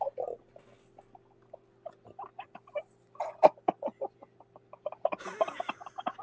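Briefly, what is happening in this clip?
A person's mouth and throat making the 'turbulence' vocal trick: runs of rapid, stuttering clucks and clicks in several bursts.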